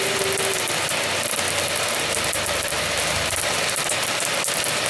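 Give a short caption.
Rain falling steadily, a constant hiss.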